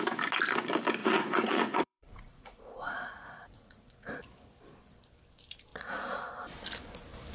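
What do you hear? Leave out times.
Close-miked eating sounds of raw king crab: wet chewing and slurping.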